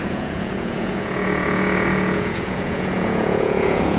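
A motor vehicle's engine running as it passes on the road, over a steady background noise. The engine gets louder about a second in and again near the end.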